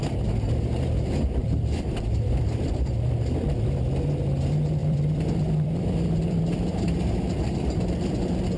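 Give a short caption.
V8 engine of an off-road Ford Ranger prerunner running under load, heard from inside the caged cab, over a dense low rumble.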